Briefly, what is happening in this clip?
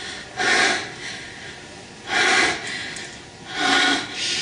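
A person breathing heavily.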